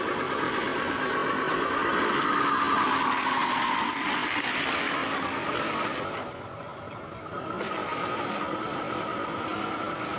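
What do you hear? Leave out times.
Handmade 1:7-scale RC Fuso Canter truck driving over dry fallen leaves: its drive motor and gears whine with a slowly shifting pitch while the leaves crackle under the wheels.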